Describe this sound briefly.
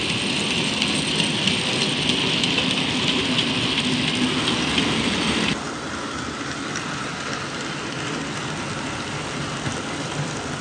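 OO gauge model goods train of coal wagons and vans rolling along the track: a steady rattle of small wheels clicking over the rails.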